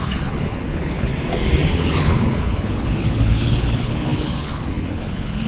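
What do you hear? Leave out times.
City street traffic.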